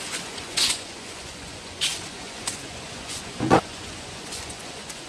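Steady rush of distant running water under footsteps scuffing on a concrete path, with one louder knock about three and a half seconds in.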